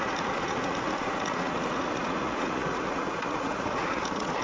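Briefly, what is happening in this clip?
Continuous vehicle noise, engine and road rumble.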